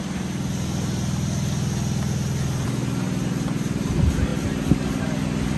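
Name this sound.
engine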